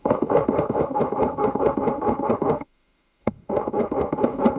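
Airsoft rifle firing two long full-auto bursts, a rapid even rattle of shots over a steady gearbox whine, the first about two and a half seconds long and the second starting after a short pause with a single sharp click.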